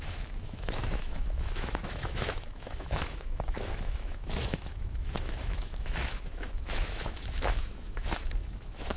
Rijeka, Croatia, Drenova Forest - Just Walking